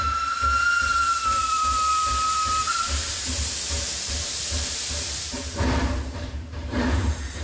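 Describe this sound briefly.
Steam locomotive whistle blowing one long steady note over a loud hiss of steam.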